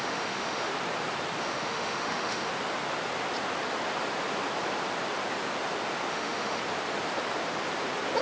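Heavy rain pouring down on open ground, an even, steady hiss. A few short knocks sound close together near the end.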